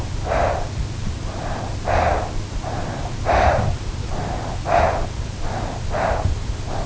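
A sleeping child breathing quietly and evenly, about six in-and-out breaths, roughly one every one and a half seconds, each a softer draw followed by a slightly louder, breathier one.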